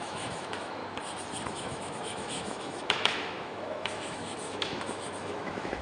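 Chalk writing on a chalkboard: faint scratching strokes with small taps, and two sharper chalk taps about three seconds in.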